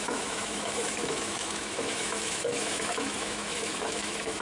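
Chopped onion and garlic sizzling as they sauté in a square nonstick pan, stirred with a nylon spatula that scrapes and taps the pan now and then.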